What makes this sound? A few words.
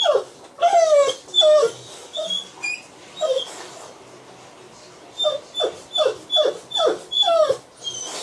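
dog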